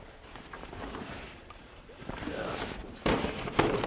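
Hands handling a blower door's fabric panel and fan collar: fabric rustling with several sharp knocks and crackles starting about three seconds in, over a steady rushing hiss.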